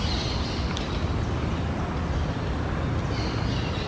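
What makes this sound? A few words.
outdoor ambience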